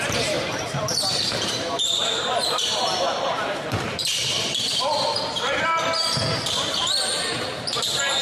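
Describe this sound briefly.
Basketball being bounced on a hardwood gym court during live play, amid indistinct calls and shouts from players and spectators, echoing in a large hall.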